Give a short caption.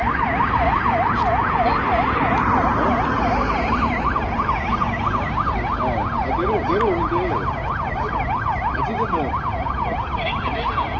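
Police escort sirens sounding a fast yelp.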